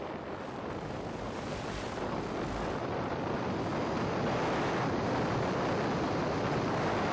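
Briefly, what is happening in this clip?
Steady rushing noise, like wind on a microphone, on the onboard audio of an EasyStar FPV model plane in flight, with no clear motor or propeller tone.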